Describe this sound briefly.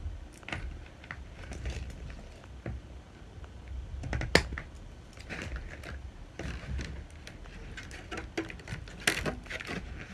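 Clear plastic toy packaging crinkling and rustling as it is handled, with irregular small clicks and a few sharp snaps.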